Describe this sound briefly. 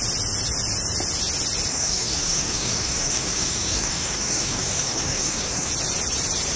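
Kaempfer cicada (niiniizemi, Platypleura kaempferi) singing: a continuous, high-pitched buzzing drone that holds steady without a break.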